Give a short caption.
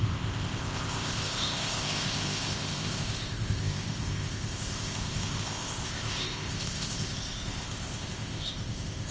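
Kawasaki–CRRC Sifang C151A MRT train running through an elevated station without stopping, a steady low rumble.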